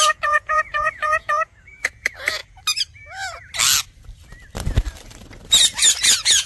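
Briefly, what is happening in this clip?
Ringneck parakeets screeching and squawking in quick shrill bursts.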